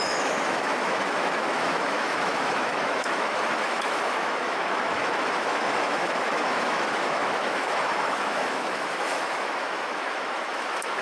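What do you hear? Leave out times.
Sea waves washing against a rocky shore, a steady rush of surf with some wind, swelling and easing slowly.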